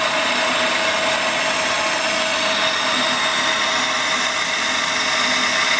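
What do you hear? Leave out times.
Metal lathe running at 440 RPM while a boring bar cuts about 1.5 mm out of the bore of a bush. It is a steady, loud machining sound with a constant mid-pitched tone and the hiss of chips coming off fast.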